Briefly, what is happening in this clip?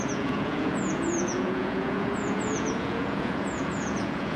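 Class 08 diesel shunter's English Electric six-cylinder diesel engine running as the locomotive moves along the line.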